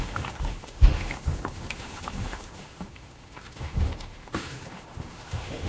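Wooden spoon stirring chitterlings in broth in a cooking pot: liquid sloshing, with soft, irregular knocks against the pan.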